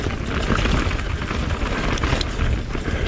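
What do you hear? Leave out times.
Mountain bike descending a rough trail at race pace: a steady rumble of wind and tyres on dirt, with irregular knocks and rattles from the bike over bumps.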